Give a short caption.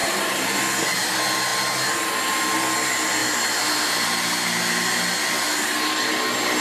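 Dyson V6 Absolute cordless stick vacuum running continuously with its main motorised powerhead, pushed over a hard floor and onto kitchen carpet mats. The rush of airflow carries a steady high motor whine.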